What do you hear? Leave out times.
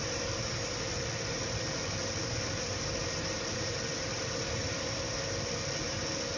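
Small electric pump motor running steadily, a whine over a rough hum.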